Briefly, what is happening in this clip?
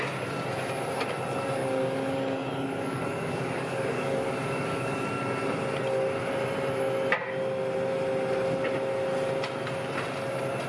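Heavy scrapyard machinery running steadily under load while breaking up a Scania OmniLink bus body, with frequent cracking and crunching of the bus structure.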